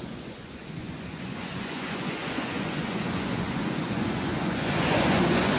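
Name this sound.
ocean surf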